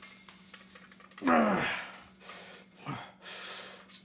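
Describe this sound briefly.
A man grunting with effort on each rep of a heavy lat pulldown.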